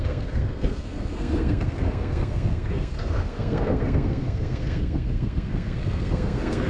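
Wind buffeting the camera microphone while a downhill mountain bike rolls fast over a gravel trail, with the tyres rumbling and scattered short knocks and rattles from the bike over bumps.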